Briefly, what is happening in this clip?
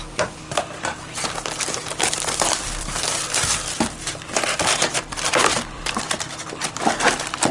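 Plastic wrapping crinkling and tearing by hand, as sealed trading-card boxes and packs are opened, in a long run of quick rustles and crackles.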